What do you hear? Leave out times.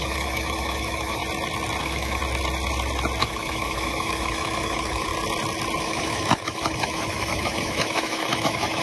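Scale-model stone crusher running steadily, its electric motor and belt-driven toothed crushing rollers working through gravel.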